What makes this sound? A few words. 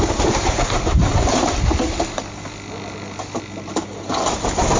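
pigeon wings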